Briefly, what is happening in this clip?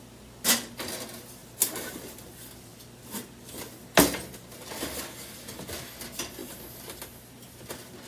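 Irregular knocks, clicks and light clatter of small plant pots being set down and the hinged roof panel of a small metal-framed tabletop greenhouse being opened and handled.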